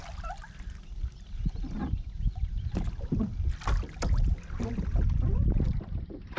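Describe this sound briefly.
Water splashing and sloshing against a kayak's hull as a man in the water beside it struggles to climb back aboard, with irregular knocks on the hull.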